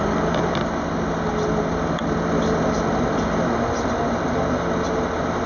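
Engine of the timber-loading machinery running steadily while a Jonsered timber crane lifts and swings a log, its low hum changing almost three and a half seconds in. A single sharp click about one and a half seconds in.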